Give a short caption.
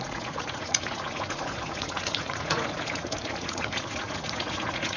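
Goat meat and tomato masala sizzling and bubbling steadily in a karahi as it is fried down until the tomatoes break into the gravy, over a faint steady hum.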